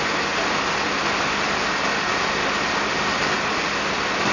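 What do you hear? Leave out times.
Fire truck engine running steadily at constant speed: a steady hum under an even rush of noise.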